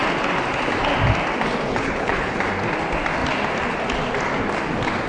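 Audience applauding, a dense patter of many hands clapping that dies away at the very end.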